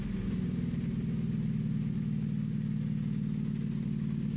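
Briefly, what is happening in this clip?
KTM 1290 Super Duke R's V-twin engine with an Akrapovic silencer, running on a rear-wheel dyno. It runs steadily at low revs.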